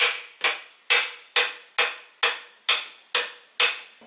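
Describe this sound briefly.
About fourteen hammer blows on the top of a moped's upright front fork leg, each a sharp knock with a short metallic ring.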